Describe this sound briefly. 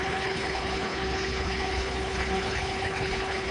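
2003 Okuma ES-L10 CNC turning center running through a program: a steady machine hum with two held tones.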